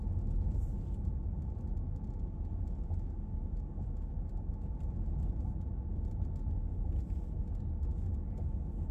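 Steady low rumble of a vehicle driving along a road at an even speed, heard from inside the cab: engine and tyre noise.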